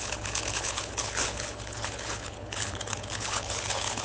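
Close handling noise: rustling and crinkling with many small irregular clicks, over a steady low hum.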